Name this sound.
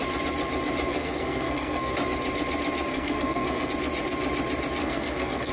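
sewing machine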